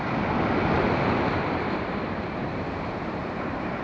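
Surf breaking and washing up the beach around the anglers' legs, a rush of water that swells about a second in and then slowly eases off.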